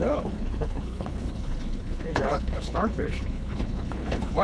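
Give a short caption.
A wire crab pot hauled up out of seawater by its rope, with water pouring and dripping off the mesh as it is lifted aboard, over a steady low hum.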